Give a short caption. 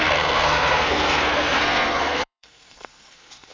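Propeller aircraft engine droning overhead.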